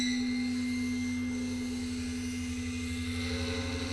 Sound effects > Other
Bowing metal stairs with cello bow 4
Bowing the metal part of the staircase in our apartment building. It's very resonant and creepy.
atmospheric, bow, eerie, effect, fx, horror, metal, scary